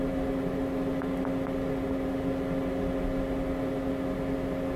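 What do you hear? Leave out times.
A steady electrical hum from darkroom equipment.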